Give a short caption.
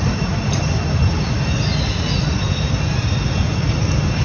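Steady outdoor background noise: a low, even rumble with a thin, steady high whine over it and a few faint chirps.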